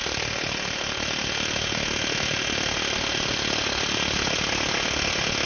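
Milwaukee half-inch cordless impact wrench hammering steadily under heavy load, driving a 1-5/16" impact socket to torque-turn a Cat C18 main bearing cap bolt.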